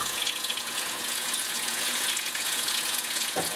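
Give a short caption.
Water running steadily into the tub of a Kenmore 22352 top-load washing machine during its auto water-level sensing fill, the stage where the washer alternates short turns of the load with adding water.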